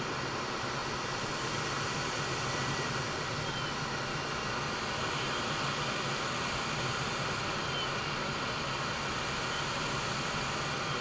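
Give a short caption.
Steady cockpit noise of a MiG-29 fighter in flight: its twin RD-33 turbofan engines and rushing air, heard inside the canopy as an even noise with a thin, steady high whine.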